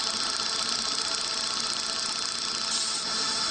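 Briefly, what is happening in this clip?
A 100 W MOPA fiber laser marker at work deep-engraving aluminium: a steady high hiss with several steady whining tones.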